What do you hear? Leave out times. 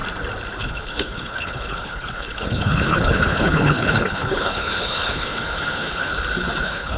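Scuba diver breathing through a regulator underwater.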